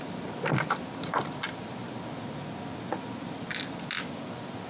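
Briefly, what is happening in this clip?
Hand ratchet wrench clicking in a series of short strokes as the 10 mm bolts holding a vacuum motor are loosened.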